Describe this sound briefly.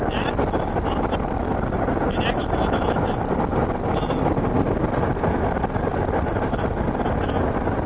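Dual-sport motorcycle engine running on the move along a gravel road, with wind rushing over the helmet microphone. The engine pitch rises and falls slowly with speed, with scattered small ticks.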